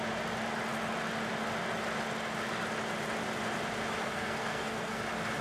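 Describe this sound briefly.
New Holland combine harvester threshing rapeseed, with a John Deere tractor and transfer trailer running alongside: a steady machine drone with constant hum tones.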